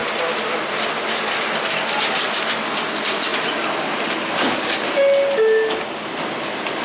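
Steady noise of an R142A subway car standing at a platform, with a few clicks, then the car's two-note descending door chime about five seconds in, the signal that the doors are about to close.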